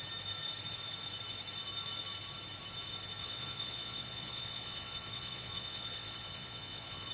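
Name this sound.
bell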